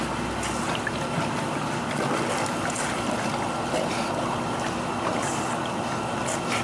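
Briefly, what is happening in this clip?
Pool water splashing and sloshing as dogs swim and wade through it in an above-ground pool.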